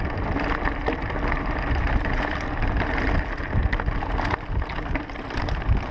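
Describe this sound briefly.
Mountain bike riding down a rocky dirt trail, heard from a camera on the handlebars: wind buffeting the microphone over tyres crunching on gravel and the bike rattling and knocking over stones.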